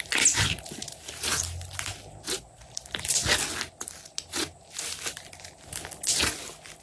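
Glossy slime being kneaded and pressed by hand: an irregular run of wet crackling squishes, the loudest at the very start and about half a second in.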